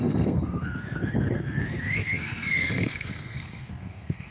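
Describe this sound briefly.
Redcat Kaiju 6S brushless RC monster truck running flat out.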